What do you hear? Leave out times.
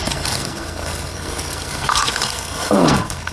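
Dry twigs, briars and dead leaves crackling and snapping as someone pushes through dense undergrowth, with a steady low rumble underneath.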